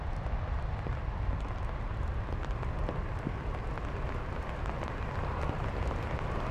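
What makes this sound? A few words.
rain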